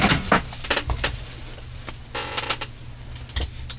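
A handful of light clicks and knocks as a heat tool is picked up and handled over a craft mat, the loudest about half a second in, with a few fainter ticks near the end; the heat tool is not running.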